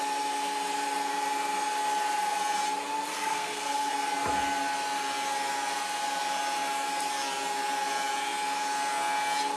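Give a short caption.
Woodworking power-tool motors running. One spins up and runs steadily with a hum and whine.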